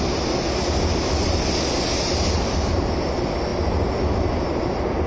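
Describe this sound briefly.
N700S Shinkansen pulling out and accelerating past the platform.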